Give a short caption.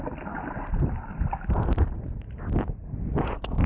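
Muffled underwater noise through a camera's waterproof housing: water rushing and bubbling past as a swimmer kicks with fins, with frequent low thumps.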